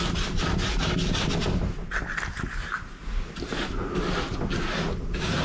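Paintbrush scrubbing acrylic paint onto paper in quick, irregular rubbing strokes, with a single light knock near the end.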